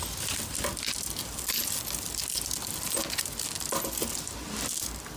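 Scattered light clicks and rustling as a tangled bundle of metal jewelry chains and beads is handled and picked apart.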